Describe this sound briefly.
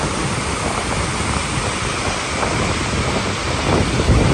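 Steady roar of white-water rapids in a fast mountain river, with a few louder low rumbling surges.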